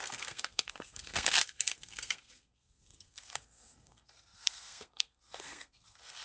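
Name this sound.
plastic wrapper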